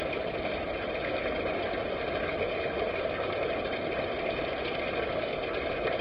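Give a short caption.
Steady machine hum with hiss, unchanging in pitch and loudness.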